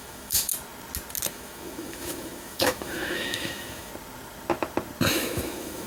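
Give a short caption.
Sharp, irregular metal clicks of a hook pick and tension wrench working the pin stack of an American Lock 1100 padlock during single-pin picking, with the core under light tension.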